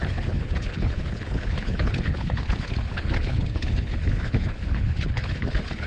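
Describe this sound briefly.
Wind buffeting an action camera's microphone on a mountain bike riding downhill on a dirt trail, with a steady rush of tyres on dirt and leaves. Frequent quick clicks and knocks run through it as the bike clatters over bumps and roots.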